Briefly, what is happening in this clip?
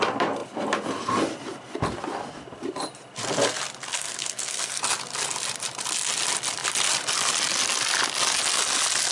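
Clear plastic wrapping being crinkled and pulled off a soldering-iron stand.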